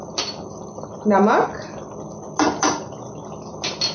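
Chicken cooking in a karahi with a steady high hiss, and a few sharp clicks and taps as spoonfuls of ground spices and salt are added, the loudest two close together just past the middle.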